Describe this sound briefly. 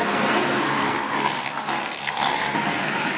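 Road traffic: motorcycles and cars passing on the road.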